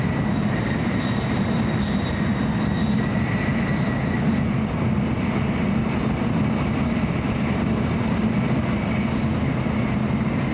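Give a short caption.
Interior running noise of a JR Central N700A Shinkansen travelling at speed: a steady low rumble under a rushing hiss.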